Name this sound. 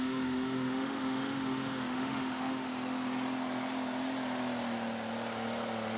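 tractor engine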